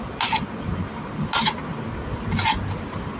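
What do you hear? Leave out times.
Kitchen knife chopping young green beans on a cutting board.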